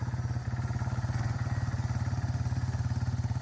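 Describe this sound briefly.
2003 Suzuki Eiger 400 automatic ATV's single-cylinder four-stroke engine running at a steady, even pitch as the quad is ridden.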